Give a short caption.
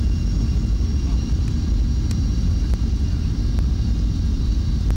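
Jet airliner engines at high thrust, heard from inside the cabin on the takeoff roll: a heavy, steady rumble with a high fan whine held at a steady pitch.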